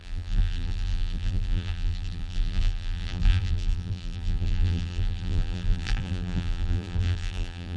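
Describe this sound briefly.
Mountain bike ridden fast down a dirt trail: tyres rumbling over gravel and the bike rattling, with a steady low rush of wind on the microphone and a few sharp knocks over bumps.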